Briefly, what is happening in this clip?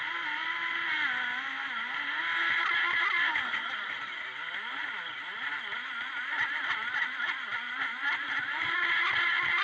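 Pro Boat Formula Fastech RC boat's electric motor and propeller whining.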